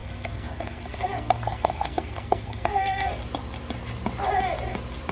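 Beer glugging out of a glass bottle into a plastic cup, a run of small splashy clicks. Faint wavering cries, meow-like, come through about half a second in and again a little before the end.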